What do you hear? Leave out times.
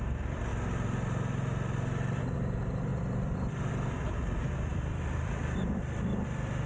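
BMW F900XR's parallel-twin engine running under way, a deep steady note whose pitch steps up and down a few times with throttle and gear changes, heard through heavy wind noise on an action camera's built-in microphones.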